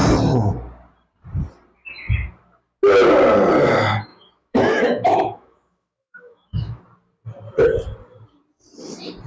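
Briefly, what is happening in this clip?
Men's loud, harsh guttural cries, growls and hacking coughs in a series of outbursts.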